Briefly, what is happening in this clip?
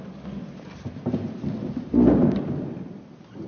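Movement and handling noise on a meeting-room microphone as people change places at the table: irregular rustling and knocks.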